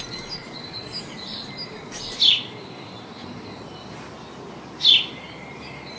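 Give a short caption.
Birds chirping in a background ambience track.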